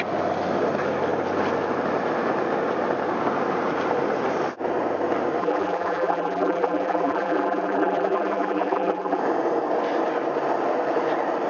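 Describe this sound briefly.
Skateboard wheels rolling fast on rough asphalt, a steady rumble that drops out briefly a few times.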